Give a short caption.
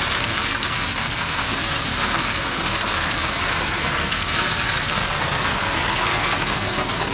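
Water from a hose spray nozzle washing concrete buildup off a concrete mixer truck's metal chute: a steady hiss of spray striking and running down the chute, like a heavy rainstorm.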